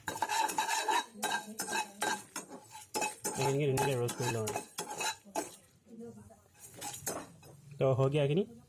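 A metal spatula scrapes and clinks repeatedly against a non-stick kadai, stirring whole cumin, coriander seeds and dried red chillies, with a sizzle under it as the spices roast.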